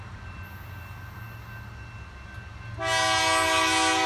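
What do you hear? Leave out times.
Union Pacific diesel freight locomotive approaching with its engines rumbling and sounding its air horn in the grade-crossing pattern: two long blasts, a short one.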